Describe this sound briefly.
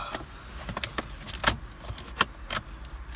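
Irregular clicks, taps and light knocks from hands working under a car's dashboard, fitting the ignition switch onto the back of the ignition key cylinder, with the keys hanging in the cylinder jingling now and then. A steady low hum runs underneath.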